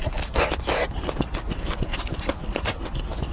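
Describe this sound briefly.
Close-miked eating sounds of fatty pork: wet chewing and lip smacking, with many small sharp clicks throughout.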